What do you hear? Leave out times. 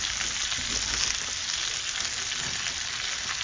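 Turkey sausage and bacon drippings frying in a stainless skillet under a heap of raw cabbage, a steady sizzling hiss with a few small pops. Hands rustle and break up the cabbage leaves on top.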